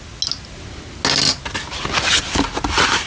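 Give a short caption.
Handmade watercolor-paper sketchbook being handled and turned over.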